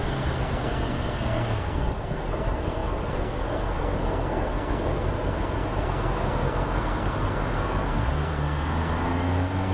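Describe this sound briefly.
Kawasaki ZX-10R's inline-four engine, still on its stock exhaust, heard from the rider's seat while cruising.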